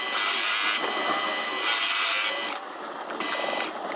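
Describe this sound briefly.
Proxxon mini lathe running with a steady whine while a cutting tool turns down a steel rebar shaft.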